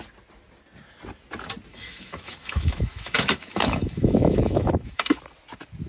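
Footsteps and knocks as someone moves through and steps out of a derelict RV. A few faint clicks come first, then a run of louder thumps and scuffing from about two and a half seconds in that ends shortly before the close.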